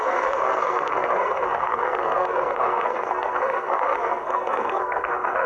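Steady rushing hiss of a BDA-2 microphone jammer's masking noise, heard on a recording played back through a smartphone speaker. It starts abruptly where the jammer switches on and drowns out the voice on the recording.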